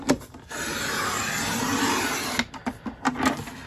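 Sliding paper trimmer cutting a strip off a sheet of patterned paper: a steady scraping hiss of about two seconds as the blade head runs down the rail, with a few clicks before and after it.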